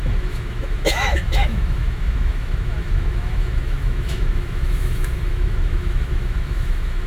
nyc - penn station - amtrak train 70 (montreal to nyc) arriving at penn station
amtrak train 70 (montreal to nyc) coming to a halt as it arrives at penn station.
NY, USA, May 2009